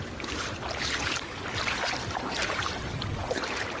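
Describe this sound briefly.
Wind buffeting the microphone by the sea, with water splashing and crackling.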